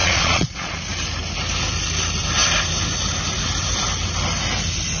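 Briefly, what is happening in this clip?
Gas welding torch flame hissing and rumbling steadily as filler rod is melted into a butt joint between two steel plates.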